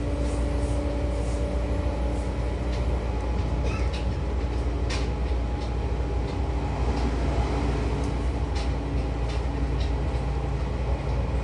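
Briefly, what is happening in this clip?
Seibu 2000 series electric train running.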